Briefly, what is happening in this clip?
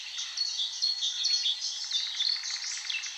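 A chorus of many songbirds singing at once, a dense, continuous mix of overlapping chirps, trills and whistles.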